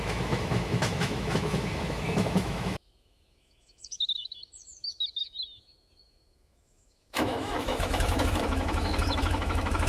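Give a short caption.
Tractor engine running with a rough low rumble.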